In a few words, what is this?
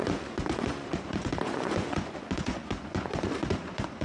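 fireworks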